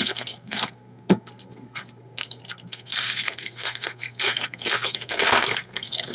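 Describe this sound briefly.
Topps Chrome football card pack wrappers being torn open and crinkled, with cards handled, in irregular bursts of rustling and short pauses.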